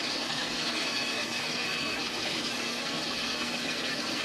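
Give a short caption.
Monarch lathe's spindle gearbox running with its cover off: oil-bathed gears meshing and churning in a loud, steady mechanical noise with a constant low hum underneath.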